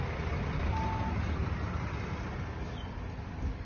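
Outdoor background noise: a steady low rumble with hiss, and one brief beep about a second in.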